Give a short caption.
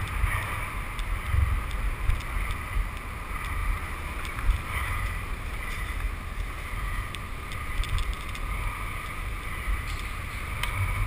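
Steady wind rush and road rumble on a camera riding along on a bicycle over asphalt.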